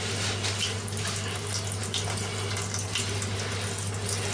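Tap water running into a kitchen sink while a knife is rinsed under it, with irregular splashes.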